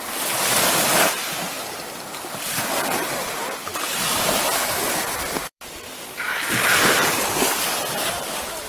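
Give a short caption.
Sea surf washing on a beach.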